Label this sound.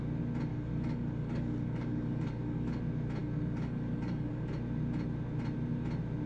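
generator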